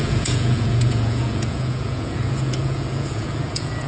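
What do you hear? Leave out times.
A steady low rumble runs throughout, with a few light clicks of plastic and metal parts of a copier fuser unit being handled and fitted.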